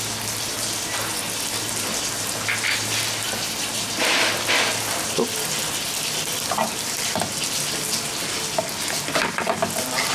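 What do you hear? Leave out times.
Cheese heating in a small metal dish over a burner, sizzling with scattered crackles as it melts.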